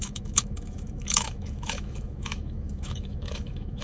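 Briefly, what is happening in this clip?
Close-up crunching and chewing of a fried tortilla chip.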